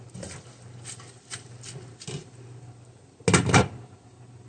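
Glass pot lid set down onto a steel cooking pot with a clatter about three and a half seconds in, after a few light clicks. A steady low hum runs underneath.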